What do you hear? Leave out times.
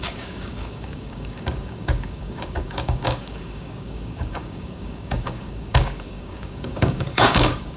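Scattered light clicks and taps of a plastic ink pad being handled and dabbed onto a rubber stamp on a stamp-positioning platform.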